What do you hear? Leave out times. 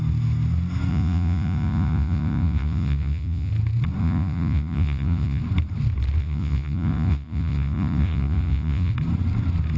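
Kawasaki Ultra 300X jet ski's supercharged four-cylinder engine running at speed on the water.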